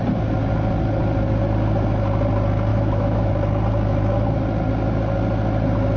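Diesel engine of a JCB backhoe loader running steadily while its backhoe arm digs, with a steady higher-pitched whine over the engine note.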